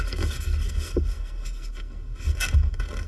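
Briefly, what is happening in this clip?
Plastic trim clips and the shift-boot bezel of a Ford F-150 center console clicking and scraping as fingers pry the bezel loose.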